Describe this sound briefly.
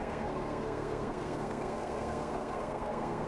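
Go-kart engine running hard, heard close up from the driver's seat. Its pitch rises and falls slowly as the throttle is worked through the corners.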